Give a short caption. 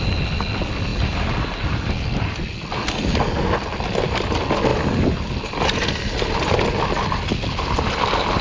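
Riding a mountain bike on a trail, heard from a camera on the bike or rider: wind buffets the microphone over tyre noise and the bike's rattles and knocks.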